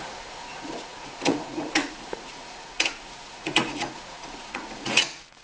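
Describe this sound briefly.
Scattered short metal clicks and knocks, about seven, from the parts of a homemade bender for 15 mm copper heating pipe being handled: its lever, pin and aluminium bending disc.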